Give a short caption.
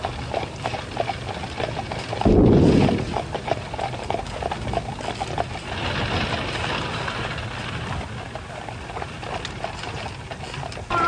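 Horse-drawn coach on the move.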